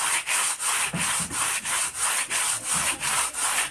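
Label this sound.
sanding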